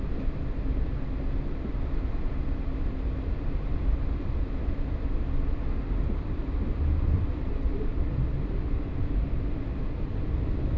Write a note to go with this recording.
from Banqiao Station to Wanhua Station, Sony PCM D50 + Soundman OKM II